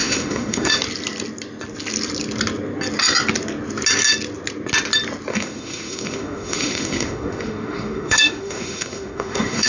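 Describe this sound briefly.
Beef slices being mixed by hand into a thick yogurt-and-spice marinade in a stainless steel bowl, with irregular sharp metallic clinks as the bowl and the spoon resting in it are knocked, over a steady low hum.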